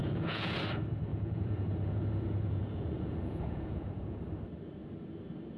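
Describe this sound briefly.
Hot oil bubbling and sizzling in a large iron kadai as food deep-fries, over a steady low rumble.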